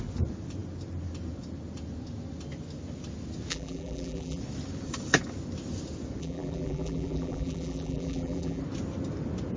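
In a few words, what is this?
car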